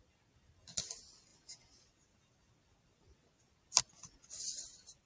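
Handling noise from the rifle and scope: three sharp clicks, the loudest about four seconds in, with brief scratchy rustling between them, picked up by the scope's built-in microphone.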